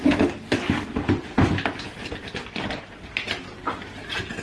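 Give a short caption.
A cardboard box and snack packets being handled and packed away: an irregular string of knocks, taps and crinkles, with a few sharper knocks along the way.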